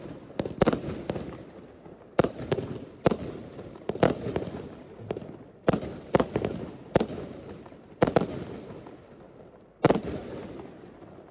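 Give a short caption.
Blackboxx Erzengel Diavolo consumer firework compound cake firing, heard from about 40 m away.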